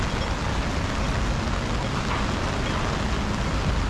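Rain falling on an open umbrella held overhead, a steady dense hiss, with wet-road street traffic running underneath.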